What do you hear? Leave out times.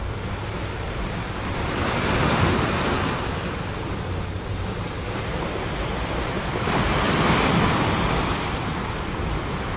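Sea waves washing in and drawing back, swelling and fading.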